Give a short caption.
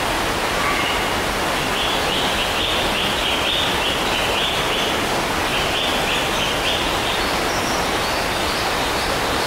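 Steady rush of a rainforest stream.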